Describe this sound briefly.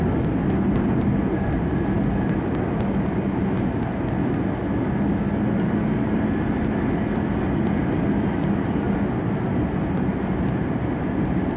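Airbus A320 cabin noise during the descent to landing: the steady roar of the jet engines and rushing air heard from inside the cabin, with a steady low hum under it.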